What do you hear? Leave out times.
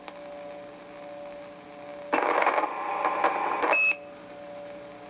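Tram Titan CB base station receiving through its speaker: low hiss with a steady hum.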